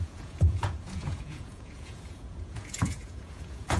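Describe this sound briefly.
A few separate soft thuds and light knocks.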